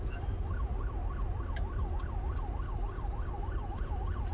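Emergency vehicle siren warbling rapidly up and down, about four sweeps a second, heard through the closed car over the low rumble of the idling car, with a knock near the end.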